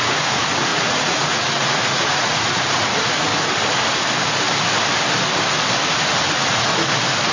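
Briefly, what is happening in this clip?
Steady, loud rush of falling water, starting suddenly and holding even throughout.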